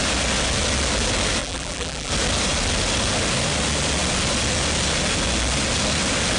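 Harsh noise wall: a very loud, unchanging wall of dense distorted static, with a heavy low rumble beneath hiss that fills the whole range.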